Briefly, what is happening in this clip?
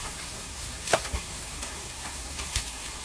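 Kittens' claws scrabbling and scratching on a corrugated cardboard scratcher as they climb and tussle, with scattered sharp scratches and knocks.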